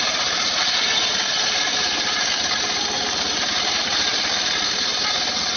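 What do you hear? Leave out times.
Homemade engine-driven circular saw bench ripping a dry acacia log lengthwise, the blade screaming through the wood.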